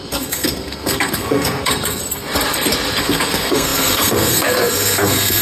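Automatic handle clip welding machine running, with irregular sharp metallic clanks and clicks, two or three a second, as tinplate drum lids are handled and loaded under the welding head, over a steady machine noise.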